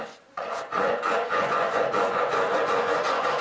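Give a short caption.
A hand rubs a grey pad over a carved hackberry wood bow limb, smoothing the wood.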